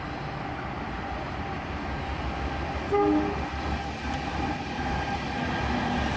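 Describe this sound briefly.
Alco diesel locomotive of the NSW 44 class approaching a station, with a steam locomotive coupled behind.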